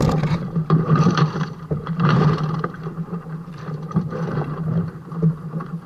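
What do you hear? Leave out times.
Water rushing and slapping against the twin hulls of a Dart 15 Sting catamaran sailing through choppy water, with a steady low hum underneath.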